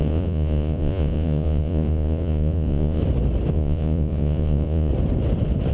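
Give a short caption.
A touring motorcycle at steady highway speed: a constant low rumble of wind rushing over the handlebar-mounted microphone, mixed with the engine running.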